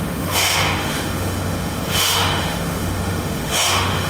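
A man's short, forceful exhalations, three in four seconds, one with each squat rep as he works out, over a steady low hum.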